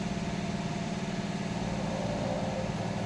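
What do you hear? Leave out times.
CNC vertical machining centre running.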